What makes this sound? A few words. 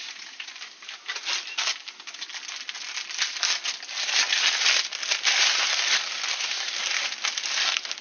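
plastic wrapper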